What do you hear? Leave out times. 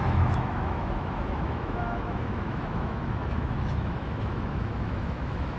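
City traffic heard from a moving bicycle, with wind rumbling on the microphone.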